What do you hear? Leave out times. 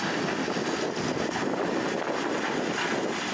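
A Komatsu PC210 hydraulic excavator's diesel engine running steadily under load as it digs and loads soil, with a few sharp knocks along the way.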